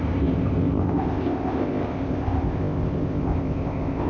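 Dark ambient noise drone: a steady low rumble under a thin hiss, with a few faint held tones.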